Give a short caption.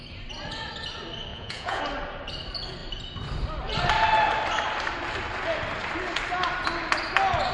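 Basketball being dribbled on a hardwood gym floor, with players' and spectators' shouts echoing around a large hall.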